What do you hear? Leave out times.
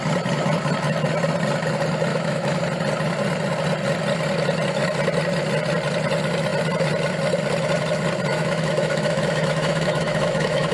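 UMS seven-cylinder 160cc four-stroke model radial engine running at a steady speed with its propeller turning, on its first run. The pitch holds steady throughout, with no revving up or down.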